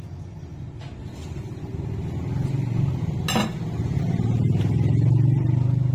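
A steady low motor rumble, like a vehicle engine running, that swells louder about halfway through, with one sharp click a little past the middle.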